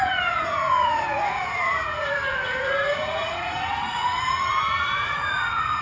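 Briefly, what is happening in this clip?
Several sirens of passing fire-service trucks and ambulances sounding at once, their overlapping wails rising and falling.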